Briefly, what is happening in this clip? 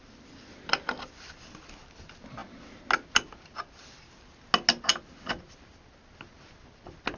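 Scattered clicks, light knocks and scrapes of steel parts being handled as the pivoting base plate and hinge bracket of a homemade miter saw are turned and set on a wooden board.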